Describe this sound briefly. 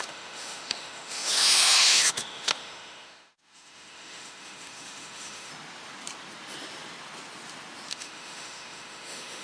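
Old Hickory carbon-steel knife slicing a sheet of paper.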